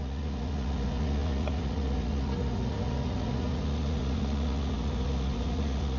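Diesel engine of a compact earthmoving machine running steadily at a constant speed, with a deep even drone. It comes up over the first second, then holds level without revving.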